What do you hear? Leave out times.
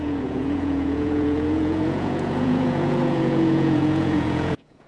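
Truck-mounted forklift engine running under load as the forklift drives with a load of sod, its pitch rising and falling.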